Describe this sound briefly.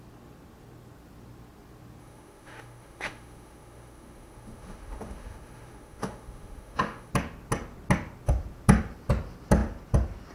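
Palm of a hand striking a stainless steel bow eye to drive its studs through the holes in a boat's bow.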